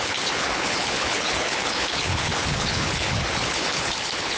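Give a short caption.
Steady rain falling, with many separate drops heard ticking through the even hiss of the downpour.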